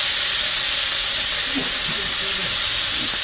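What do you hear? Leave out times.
Metal spatula scraping and clicking against an iron kadai as small fish dry-fry.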